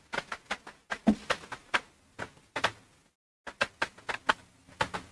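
Computer keyboard typing: quick, irregular runs of key clicks, with a short pause about three and a half seconds in.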